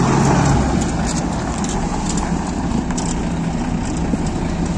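Heavy goods truck's diesel engine running steadily at low revs as the truck moves slowly, a little louder in the first second.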